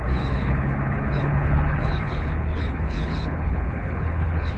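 Outdoor background: a steady low rumble and hiss, with short high chirps repeating about every half second.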